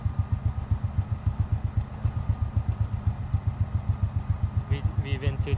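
Small motorbike engine idling: an even, pulsing low rumble.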